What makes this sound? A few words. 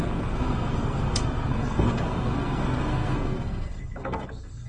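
electric winch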